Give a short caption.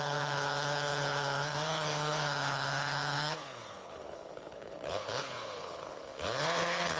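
Homelite two-stroke chainsaw at full throttle cutting through a log.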